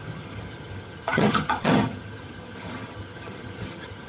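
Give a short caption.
Cardboard lid of a phone box set down on a table.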